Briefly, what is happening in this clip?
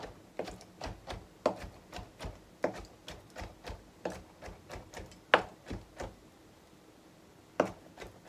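Chef's knife chopping cooked mushrooms on a cutting board.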